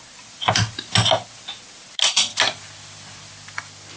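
Piano-key push buttons on a Grundig 3160 tube radio clicking as they are pressed: several sharp clicks in the first three seconds. A faint steady low hum comes in about two and a half seconds in.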